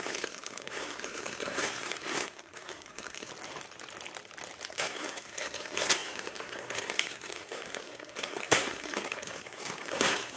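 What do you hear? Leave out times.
Grey plastic postal mailer bag crinkling as it is worked and torn open by hand, in continuous rustling with a few sharp, louder crackles.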